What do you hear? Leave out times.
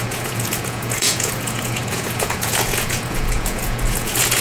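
Plastic packaging crinkling and rustling as trading cards are unwrapped and handled.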